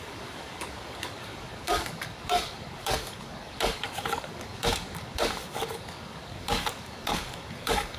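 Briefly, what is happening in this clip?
A machete chopping into a green bamboo culm.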